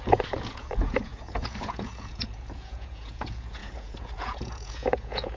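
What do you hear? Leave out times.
Scattered light knocks and clicks against a boat's deck and hull over a steady low rumble.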